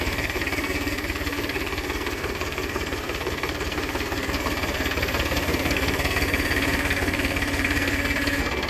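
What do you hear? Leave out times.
Powertrac Euro 47 tractor's three-cylinder diesel engine idling steadily.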